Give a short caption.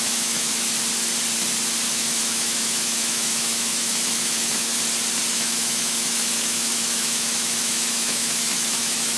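Steady cabin noise of a Robin DR400 light aircraft in cruise: an even hiss with a constant engine-and-propeller hum beneath it.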